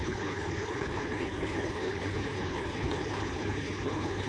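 Steady rushing of flowing creek water, even throughout.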